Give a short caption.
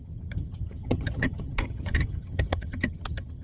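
Car driving over rough, bumpy desert ground, heard from inside the cabin.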